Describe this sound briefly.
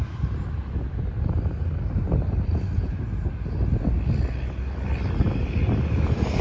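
Road traffic on a multi-lane road.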